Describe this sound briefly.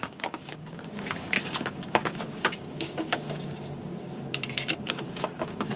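Sharp metallic clinks and rattles of steel bolts and hand tools being handled and set down on a concrete floor, coming in several clusters of quick clicks.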